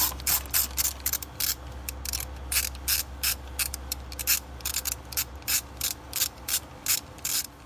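Hand ratchet with a socket on a long extension clicking in quick, uneven runs while it loosens a worm-drive hose clamp on a plastic air intake pipe.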